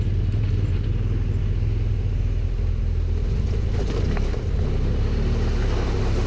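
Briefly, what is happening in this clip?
Adventure motorcycle engine running steadily under way, a constant low drone.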